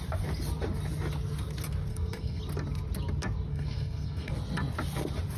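Scattered light clicks and metal taps from hand work on parts in a car's engine bay, irregular and a second or so apart, over a steady low hum.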